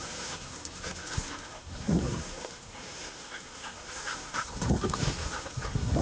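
Springer spaniel panting close by, with a loud rush of wind on the microphone building near the end.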